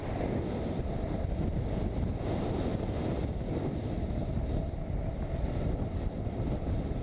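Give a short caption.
Wind rushing over the microphone of a camera on a moving BMW R850R motorcycle, with the bike's boxer-twin engine running underneath, its pitch shifting a little through the bends.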